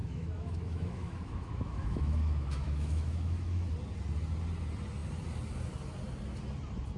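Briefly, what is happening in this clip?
City street traffic: a steady rumble of passing cars.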